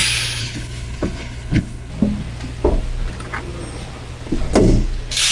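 Hands handling the metal wiper linkage and cowl parts: scattered light knocks and rubbing, with one louder knock about four and a half seconds in, over a steady low hum.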